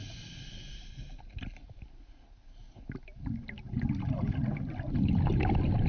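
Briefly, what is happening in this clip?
Scuba diver breathing through a regulator underwater.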